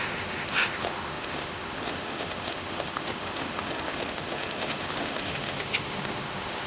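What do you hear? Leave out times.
Raccoon chewing a piece of food held in its front paws: faint, irregular wet clicks and smacks.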